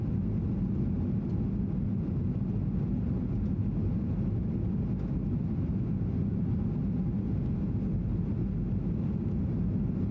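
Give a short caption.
Steady cabin noise inside a Boeing 737-800 on approach, heard from a window seat over the wing: a low rush of airflow and the drone of its CFM56-7B engines, unchanging throughout.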